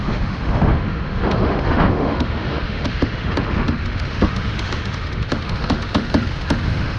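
Wind buffeting the microphone over water rushing and splashing along the hull of a sailboat heeled under sail. There is a louder rush of spray about two seconds in, then a scatter of short sharp slaps through the second half.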